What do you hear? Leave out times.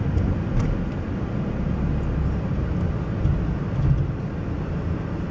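Steady low rumble of the vehicle's engine and road noise, heard from inside the cabin while driving slowly in town traffic.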